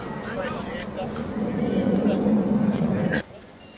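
Voices calling out across an outdoor football pitch over a low rumble that grows louder and then cuts off abruptly near the end.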